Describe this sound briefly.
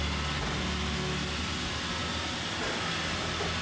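iRobot Roomba robot vacuums running, their motors and brushes making a steady whirring hiss with a low hum, and a few light knocks.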